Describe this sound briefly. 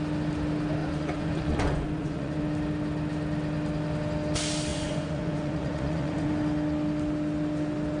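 Garbage truck's engine and hydraulics running with a steady hum.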